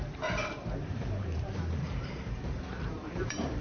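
Eating at the table: a fork and spoon stirring and scraping through noodles in large glass bowls, with a short slurp-like rush about half a second in. A single sharp clink of a utensil against a glass bowl comes near the end.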